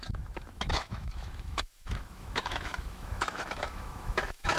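A steel shovel scraping and raking through crushed quartz rock and fines, several gritty strokes with small stones clattering.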